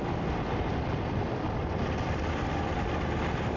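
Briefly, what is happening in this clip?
Paramotor trike's engine and propeller in flight, with a steady rush of wind.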